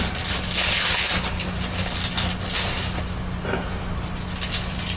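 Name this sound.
clay sculpting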